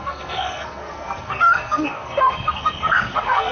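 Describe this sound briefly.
Chickens clucking and squawking.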